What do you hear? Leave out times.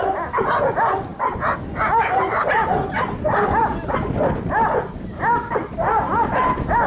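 A dog barking over and over, the barks following one another closely throughout. It is a dog in protection training barking at a decoy with a bite sleeve.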